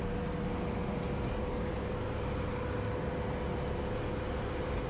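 Sherp amphibious ATV's diesel engine running steadily under load while the vehicle moves through water and broken ice, heard from inside the cab: a low drone with a steady whine held over it.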